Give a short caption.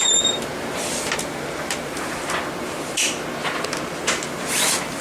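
Scattered light knocks and clicks.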